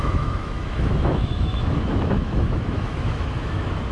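Wind rushing and buffeting over the microphone of a moving motorcycle, with the steady rumble of the bike and road underneath.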